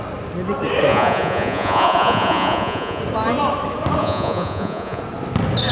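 Live basketball play on a wooden indoor court: a ball bouncing on the floor as it is dribbled, sneakers squeaking in short high chirps from about halfway, and players' voices calling out, all carrying in a large hall.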